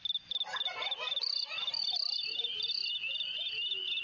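Crickets chirping outdoors: a steady high chirp repeating about four times a second, joined about half a second in by a denser, continuous chirring from more insects.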